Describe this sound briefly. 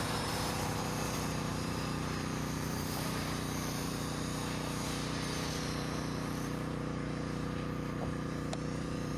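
Align T-Rex 450 XL CDE electric RC helicopter in flight: a steady rotor buzz under a high motor whine that rises and falls in pitch as it flies around.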